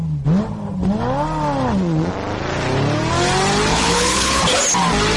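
High-revving sports car engine: two quick revs blipped up and down, then it pulls away hard, its pitch climbing steadily, with a brief dip near the end at an upshift.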